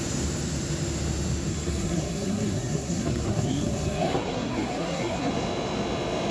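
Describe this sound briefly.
Double-decker commuter train running, heard from inside the carriage: a steady low rumble.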